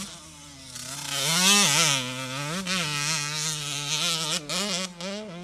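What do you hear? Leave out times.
2003 Suzuki RM125's single-cylinder two-stroke engine being ridden hard, its buzzing note climbing and dropping over and over as the rider opens and closes the throttle.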